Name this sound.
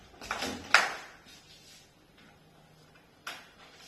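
wooden stand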